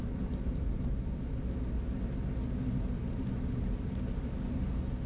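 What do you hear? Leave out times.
Steady low rumble of a car's engine and tyres on a rain-soaked road, heard from inside the cabin.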